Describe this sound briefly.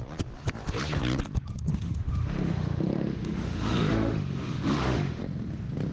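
Clattering and scraping knocks.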